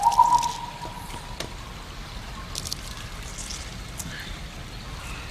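Water trickling and dripping as a soaked cloth garment is twisted and wrung out by hand. A short rising tone fades out in the first second.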